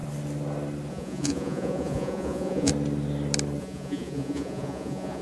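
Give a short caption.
Sharp clacks and slaps of a drill rifle being spun, tossed and caught by hand, about a dozen scattered through the stretch.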